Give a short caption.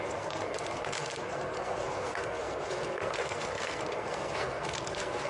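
Bubble wrap crinkling and crackling as it is handled and peeled off a book, with a few sharp crackles scattered through it over a steady background hiss.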